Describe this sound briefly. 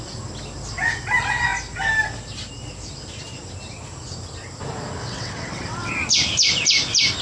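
Birds calling.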